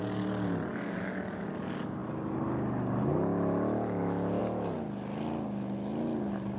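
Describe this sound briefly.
Engines of several ice-racing cars running hard on a frozen-lake track, overlapping notes rising and falling as the cars accelerate, shift and lift off.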